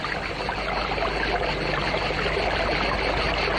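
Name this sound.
running water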